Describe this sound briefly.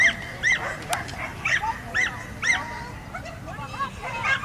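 A dog yipping repeatedly.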